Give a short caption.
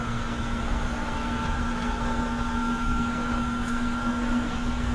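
Seibu 301-series electric train heard from inside a motor car while running at speed: a steady whine from the traction motors and gears over the low rumble of the wheels on the rails.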